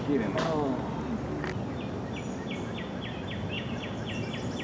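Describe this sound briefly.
Songbirds trilling repeatedly in woodland, with a few scattered sharp knocks.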